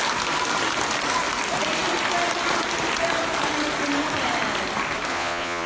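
Applause from a seated crowd of schoolchildren, many irregular hand claps, with voices chattering underneath.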